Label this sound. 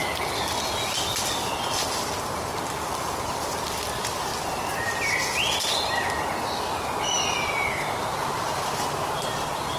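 leaf rustling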